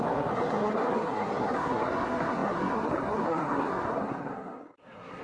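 Steady road and wind noise from a car on a cobbled street, fading out about four and a half seconds in and then fading back in as a steady rumble.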